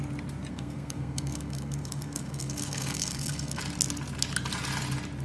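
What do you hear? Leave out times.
Knife blade cutting into bar soap: scraping strokes and crisp crackling as scored soap breaks off in small cubes and shavings, over a steady low hum.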